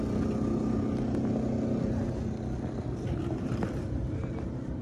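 A motor running nearby: a steady low hum over rumbling noise, easing off a little after about two and a half seconds.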